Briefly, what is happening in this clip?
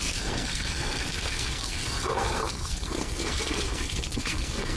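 Water falling and trickling into a tarpaulin frog-rearing pond, with drops rippling the surface.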